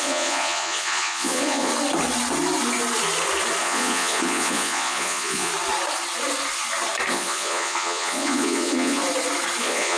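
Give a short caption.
Chopped onions sizzling in hot oil in a kadai: a loud hiss that starts the moment they go in and slowly dies down.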